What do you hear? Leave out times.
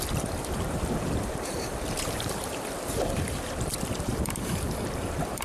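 Wind buffeting the microphone over shallow estuary water, with several splashes as a man wades and works a fishing net through the water and mud.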